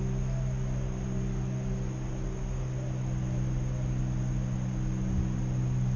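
Vehicle engine running at a steady speed, a low even hum, picked up through a GoPro's enclosed case.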